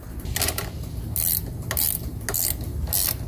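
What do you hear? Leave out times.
Small hand ratchet clicking on its back-swings while tightening the bolt of a battery terminal clamp onto the post.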